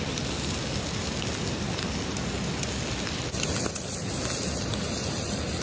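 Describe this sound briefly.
Bacon and eggs sizzling in a small cast-iron frying pan, a steady frying hiss with scattered small pops and crackles.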